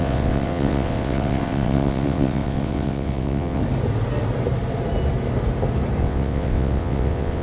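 MAN TGX 510 timber truck's diesel engine running steadily as the loaded log truck drives slowly through mud.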